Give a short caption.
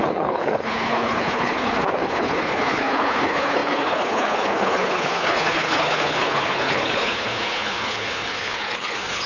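A Heil DuraPack 5000 rear-loader recycling truck's engine runs nearby, its pitch falling as the truck slows to a stop.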